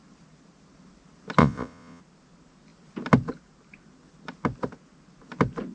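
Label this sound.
button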